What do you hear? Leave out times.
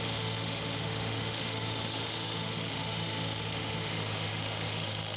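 Vintage farm tractor engine running steadily under load, pulling a weight-transfer sled down a dirt track.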